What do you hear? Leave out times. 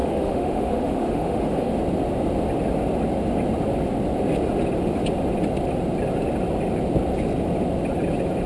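Steady rushing cockpit noise of an Airbus A340-300 in flight, the airflow and engine hum heard inside the flight deck.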